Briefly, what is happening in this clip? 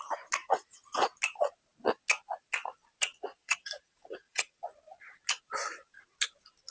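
Close-miked eating: a crisp fried potato chip bitten and chewed, with a dense run of sharp crunches and chewing sounds and a few louder crunching bites.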